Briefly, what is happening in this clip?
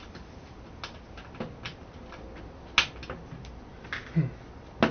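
Scattered, irregular sharp clicks and light metallic taps, a few louder than the rest: a thin metal wall plate being handled and shifted against a wall.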